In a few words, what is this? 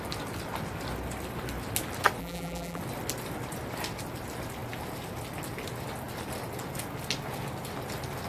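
clicks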